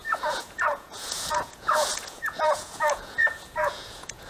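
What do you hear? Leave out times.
Hunting dog yelping.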